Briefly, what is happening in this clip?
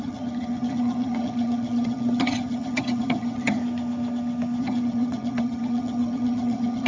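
A steady electric motor hum runs throughout, with a few short, light knocks of a wooden spatula against a metal wok as a stew is stirred.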